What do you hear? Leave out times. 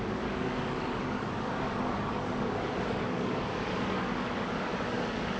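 Large diesel farm machines driving past: a Fendt 1050 tractor pulling a grain wagon and a New Holland CR10.90 tracked combine, a steady loud engine drone.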